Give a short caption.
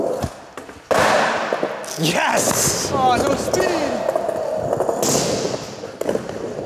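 Skateboard being ridden over wooden ramps and concrete: wheels rolling.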